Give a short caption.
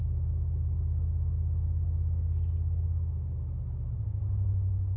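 Pickup plow truck's engine running under load as heard in the cab.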